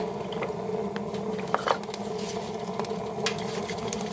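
Wood stove converted into a rocket stove with a length of pipe, burning hard: a steady, resonant roar of the draft through the stove and pipe, with scattered sharp crackles and pops from the fire.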